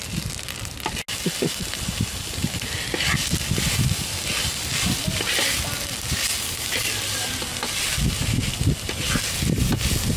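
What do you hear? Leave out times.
Long metal spoon stirring and scraping vegetables in an aluminium cooking pot, with repeated clinks against the metal, over the hiss of food cooking in the pot.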